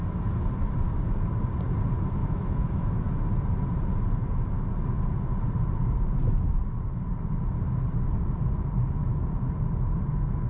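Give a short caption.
Dodge Charger GT's 3.6-litre V6 and tyres, a steady low driving rumble at cruise.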